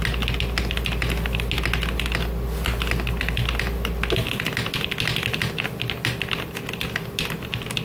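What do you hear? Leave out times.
Fast typing on a Gerald65 mechanical keyboard with an acrylic case and acrylic plate, sitting on a desk mat. The lubed linear switches (Tecsee Blue Velvet alphas, Gateron Red Ink modifiers) under Infinikey keycaps clack in a quick, continuous stream, with a few brief pauses.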